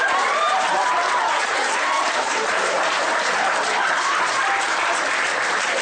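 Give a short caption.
Audience applauding steadily, with a few voices mixed in.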